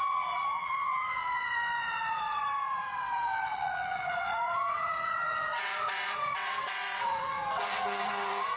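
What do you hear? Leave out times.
Fire truck sirens wailing together as several trucks pass in a slow procession, their pitches overlapping.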